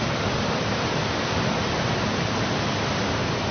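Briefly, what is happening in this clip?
A flooded, muddy river in spate rushing past.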